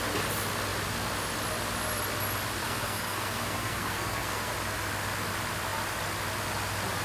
Khok Lo, Mueang Trang, Trang, Thailand - drone log 08/03/2013
fan, trang airport
(zoom h2, binaural)